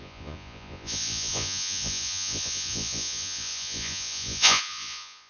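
Compressed air hissing steadily through an air hose and chuck into a large truck tire, starting about a second in. Near the end comes one sharp, loud burst of air, and then the hiss dies away.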